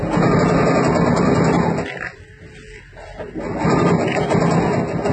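Sewing machine with a walking foot stitching a seam: it runs for about two seconds, stops for about a second and a half, then starts again.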